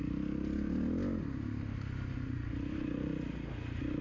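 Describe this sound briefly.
Enduro motorcycle engine running under load, its revs rising and falling as the throttle is worked.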